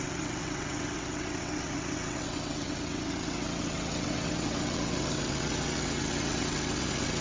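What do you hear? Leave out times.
Wood-Mizer LT15 Wide portable bandsaw mill running steadily, its motor driving the band blade through a walnut log.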